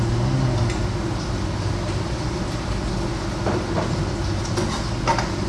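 Food being tipped from a bowl into a frying pan, then a spatula stirring in the pan and knocking against it, with a few sharp clacks in the second half, over a steady low hum.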